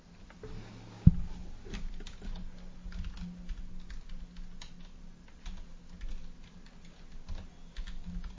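Irregular computer-keyboard typing clicks over a video-call microphone, with one sharp, louder knock about a second in, over a faint steady low hum.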